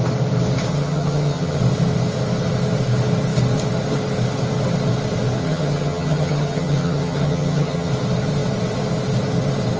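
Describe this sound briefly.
Steady hum of an induction cooktop heating a pot, its cooling fan running with a faint held tone.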